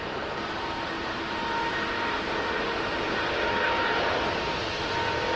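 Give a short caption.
Boeing 777-200ER's twin jet engines at takeoff thrust as the airliner accelerates down the runway on its takeoff roll. The noise is steady.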